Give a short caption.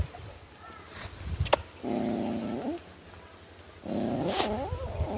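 Injured puppy whimpering.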